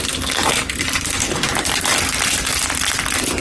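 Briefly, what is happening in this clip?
Crinkling and crackling of a perfume sample's wrapping handled between the fingers: a run of irregular quick crinkles.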